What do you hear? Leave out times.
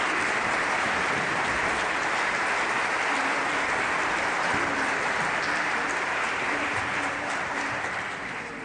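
Audience applauding in a theatre.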